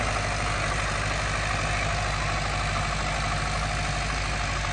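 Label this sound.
diesel engine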